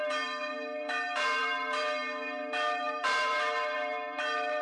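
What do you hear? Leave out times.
Three large church bells hung from wooden headstocks, rung together and heard up close in the belfry: repeated loud strikes with long overlapping ring.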